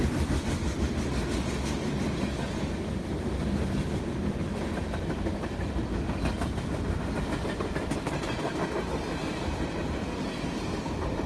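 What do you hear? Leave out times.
A CSX mixed freight train's cars rolling past close by: a steady, loud rumble with the clickety-clack of wheels over rail joints.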